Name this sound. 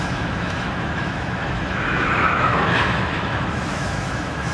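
freight train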